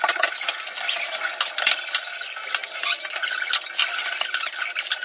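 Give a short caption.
Hand work at a tile job: a run of short scrapes, clicks and clinks as tiles are wiped and hands and tools work in a plastic bucket.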